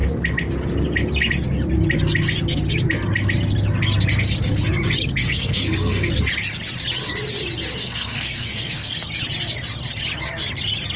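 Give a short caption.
A flock of budgerigars chattering: many rapid, overlapping high chirps and warbles, over a low steady background hum.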